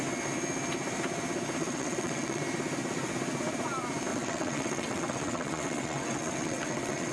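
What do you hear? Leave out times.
Helicopter cabin noise: the steady drone of the turbine engines and rotor heard from inside the cockpit, with a steady high whine over it.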